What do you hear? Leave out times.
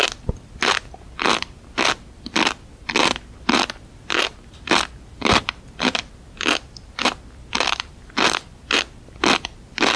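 Close-miked chewing of a mouthful of flying fish roe (tobiko).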